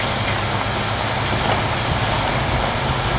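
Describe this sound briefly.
Wind buffeting the microphone over a steady low engine hum from off-road vehicles working slowly up a rocky trail.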